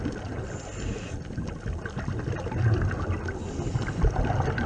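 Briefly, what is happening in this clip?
Muffled underwater noise picked up by a camera in a waterproof housing.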